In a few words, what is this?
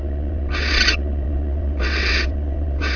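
barn owl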